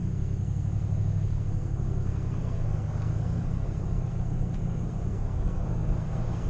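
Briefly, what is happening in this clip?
Car engine and road noise heard from inside the cabin while driving.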